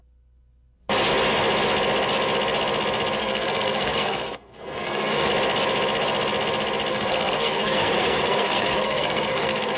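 Loud, steady mechanical machine noise that starts abruptly after about a second of near silence and dips briefly about four and a half seconds in.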